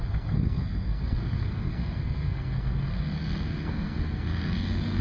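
Minneapolis-Moline G705 tractor engine running hard under load as it drags a weight-transfer pulling sled, with exhaust smoke pouring from the stack. Loud and steady, its pitch shifting only slightly.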